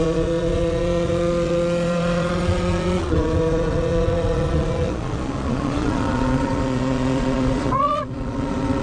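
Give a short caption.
KTM EXC 125 two-stroke single-cylinder engine under hard acceleration.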